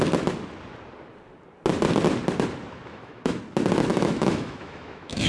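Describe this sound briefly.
Fireworks firing in volleys: clusters of sharp shots with crackling, each tailing off into a hiss before the next.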